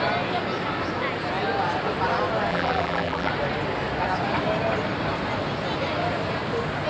At the Plaza de la Encarnation in the evening. The souns atmospher of people sitting and talking on the stairs of the architecture.
international city sounds - topographic field recordings and social ambiences